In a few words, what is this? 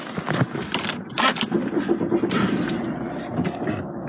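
car engine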